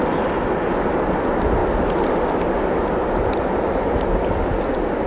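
Distant diesel freight locomotives approaching: a steady, even drone with a low rumble under it.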